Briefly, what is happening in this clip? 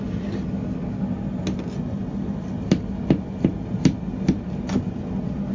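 Hand hammer forging a red-hot steel bar on a steel anvil.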